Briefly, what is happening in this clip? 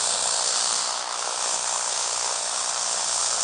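Small electric motor and plastic gears of a Lego Technic power shovel model whirring, a high whine rising and falling in pitch over a steady hiss.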